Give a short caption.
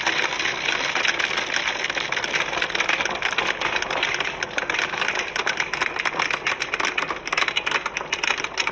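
Water pouring and trickling down a wooden water marble run.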